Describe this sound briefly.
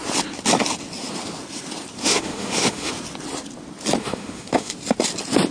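Footsteps crunching in snow on river ice, irregular.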